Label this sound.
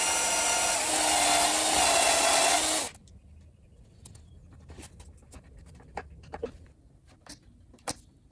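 drill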